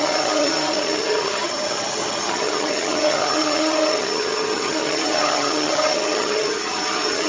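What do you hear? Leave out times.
Hoover Purepower PU2120 upright vacuum cleaner running on carpet, its 2100-watt motor and brush roll very loud: a steady hum with a thin high whistle over it. The pitch shifts slightly a couple of times as the load on the machine changes.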